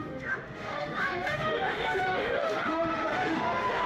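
Overlapping voices of spectators chattering and calling out in a large indoor hall, with no single clear speaker.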